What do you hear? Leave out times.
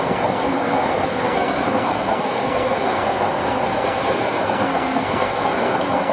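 Loaded container flat wagons of a heavy freight train rolling steadily past at close range: a continuous loud rumble and clatter of steel wheels on the rails.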